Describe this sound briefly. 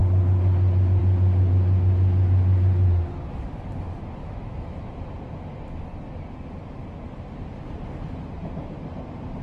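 Inside a Class 142 Pacer railbus.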